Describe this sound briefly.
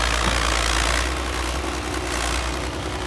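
Crawler bulldozer's diesel engine running as the dozer pushes soil and stumps with its blade.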